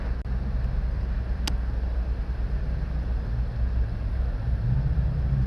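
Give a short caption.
Steady low rumble of a river boat's engine over wind and outdoor noise, with no sirens sounding.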